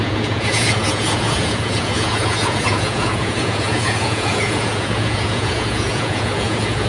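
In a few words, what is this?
aerosol spray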